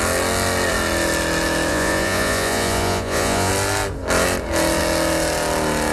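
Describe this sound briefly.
Pickup truck's engine held at high revs in a burnout, the rear tyres spinning and smoking; the revs rise and fall again and again.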